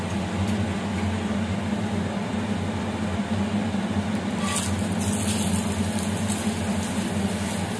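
Steady low machine hum, with a few light clicks of a steel spatula against the iron tawa about five seconds in.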